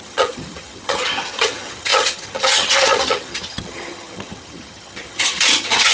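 A run of short, sharp, irregular taps and clicks in a small hard-walled room, spaced roughly half a second apart from about half a second in, densest and loudest around three seconds in, then another quick cluster near the end.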